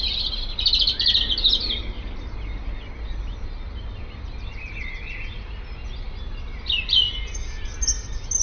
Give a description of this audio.
This is a memorial to the men of BAB21 who lost their lives here in 1944 from bombing by the American Airforce. The men were all prisoners of war in this work camp and must have dreamed of England and sounds like these.